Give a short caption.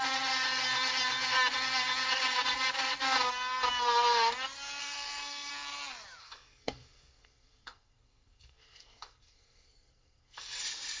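Dremel rotary tool running at a steady high whine, cleaning up a tarnished wire connection.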